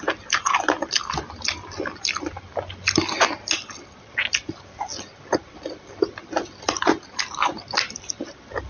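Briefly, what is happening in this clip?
Eating crispy deep-fried chicken feet close to the microphone: irregular crisp crunches and bites, with chewing between them.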